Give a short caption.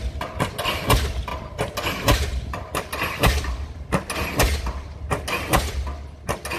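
A diesel pile hammer on a guided-rod leader firing and driving a concrete pile, a steady even rhythm of sharp heavy blows, over the low drone of the crawler rig's engine.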